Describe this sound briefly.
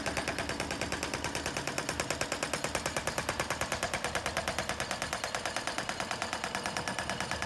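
Hydraulic breaker on a mini excavator hammering concrete in rapid, steady blows.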